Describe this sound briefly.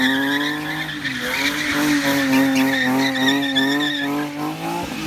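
BMW E46 330i's 3.0-litre straight-six revving up hard and held at high, wavering revs while the rear tyres spin and squeal in a smoky burnout drift.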